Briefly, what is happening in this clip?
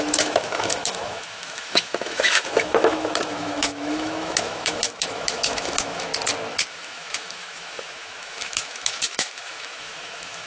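Plastic laptop case clicking and tapping as it is handled and pressed to snap the bottom cover clips back into place.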